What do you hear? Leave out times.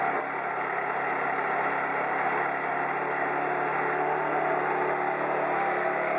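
Honda GX31 four-stroke gasoline engine of a 1:6 scale RC M5 Stuart tank running steadily.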